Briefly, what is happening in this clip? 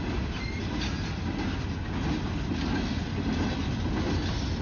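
Freight train's open-top coal gondolas rolling past at close range.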